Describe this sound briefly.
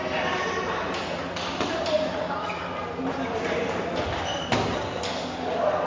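Table tennis ball clicking off the paddles and the table during a rally.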